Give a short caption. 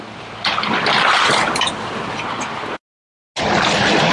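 Water splashing and sloshing at the side of a fishing boat, with wind buffeting the microphone.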